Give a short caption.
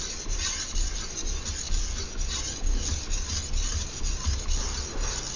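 Chef knife blade scraping back and forth across a whetstone in quick, even strokes, a gritty rasp that repeats steadily.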